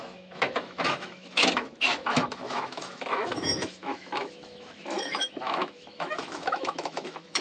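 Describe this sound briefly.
Cordless impact wrench run in a series of short bursts, tightening a rear shock absorber's mounting bolts, with metal tool clinks and knocks between the bursts.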